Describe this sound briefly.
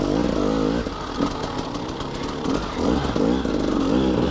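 Enduro dirt bike engine being ridden off-road, its pitch rising and falling continuously as the throttle is worked.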